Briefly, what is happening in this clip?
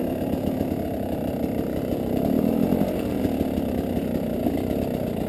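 KTM dirt bike engine running steadily on a rough forest trail.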